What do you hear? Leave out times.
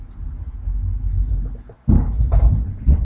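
A racket of a child's scooter rolling across the floor: a low wheel rumble.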